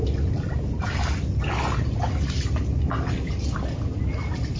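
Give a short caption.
Shallow muddy stream water sloshing and splashing irregularly as a person wades through it barefoot and feels through it with his hands.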